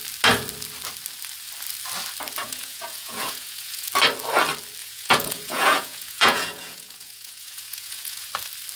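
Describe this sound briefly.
Two metal spatulas clacking and scraping irregularly on the steel top of a Blackstone griddle as they toss and chop fried rice with red beans and sausage, which sizzles underneath.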